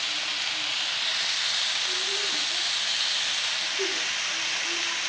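Marinated chicken tikka pieces sizzling steadily as they sear on a hot nonstick tawa.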